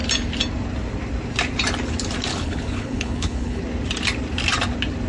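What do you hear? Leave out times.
Cooked mussel shells clicking and clattering against each other, the pot and the plate as they are scooped out of their broth with a slotted ladle, with some sloshing of the broth. The clicks come irregularly, a few louder knocks among them, over a low steady hum.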